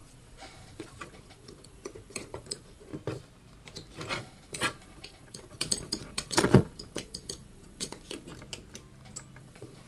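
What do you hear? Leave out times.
Scattered light clicks and taps of small tools and parts being handled while a studio monitor is taken apart.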